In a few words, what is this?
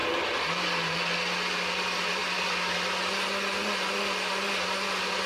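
blender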